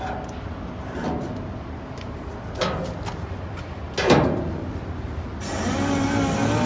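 Steel latch bar working in its welded receiver on a dump truck's side-gate frame: a few light metal clicks and one louder clank near the middle. A steady hum with a wavering tone takes over for the last second or two.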